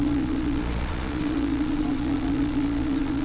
Sound effects > Vehicles
2003 New Flyer D40LF Transit Bus #2 (MiWay 0317)
I recorded the engine and transmission sounds when riding the Mississauga Transit/MiWay buses. This is a recording of a 2003 New Flyer D40LF transit bus, equipped with a Cummins ISL I6 diesel engine and Voith D864.3E 4-speed automatic transmission. This bus was retired from service in 2023.